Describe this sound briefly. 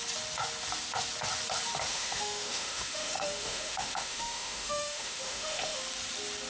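Pork strips and sliced onion sizzling in a nonstick frying pan as they are stir-fried, with sharp clicks and scrapes of a wooden and a silicone spatula against the pan.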